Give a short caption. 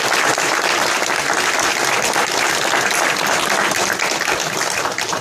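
Audience applauding.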